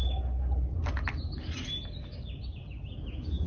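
Small birds chirping in short, quick gliding notes, over a steady low rumble, with a couple of faint clicks about a second in.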